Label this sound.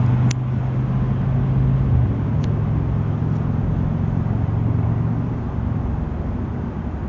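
motor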